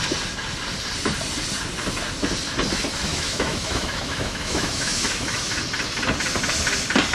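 Narrow-gauge steam locomotive 99 3461 moving off slowly: steam hissing from its open cylinder drain cocks, with light rhythmic clanks from the running gear that come faster from about halfway through.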